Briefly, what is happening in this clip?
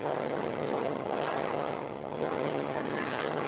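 Spectators shouting and cheering: a loud, continuous crowd din in a small indoor hall.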